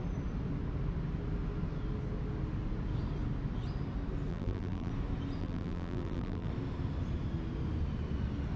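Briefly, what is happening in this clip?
Steady road traffic rumble.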